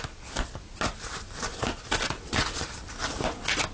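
A deck of cards being shuffled by hand, the cards snapping together in short, irregular snaps, two or three a second.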